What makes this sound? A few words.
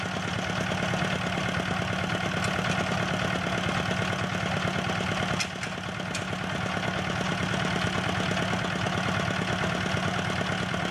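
drilling rig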